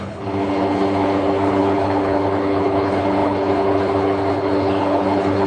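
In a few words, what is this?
machine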